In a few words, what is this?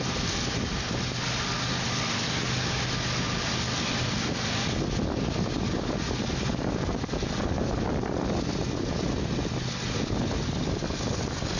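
diesel locomotive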